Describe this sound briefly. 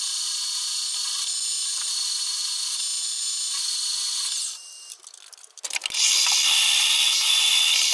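Milling machine spindle running while a drill and a counterbore cut into steel plate.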